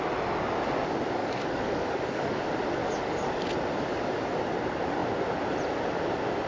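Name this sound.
river weir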